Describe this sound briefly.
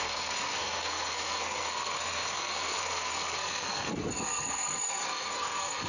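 Rear-loading garbage truck's diesel engine running steadily as the truck pulls up and stands.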